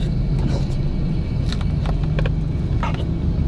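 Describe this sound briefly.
Steady low hum of a car running, heard from inside its cabin, with scattered short clicks and scrapes of plastic spoons on a plastic tray of ice cream.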